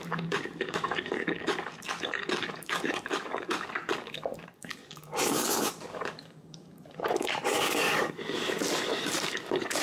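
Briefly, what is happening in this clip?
Close-miked eating sounds of Jjapaghetti black bean noodles with kimchi: steady wet chewing with many small clicks.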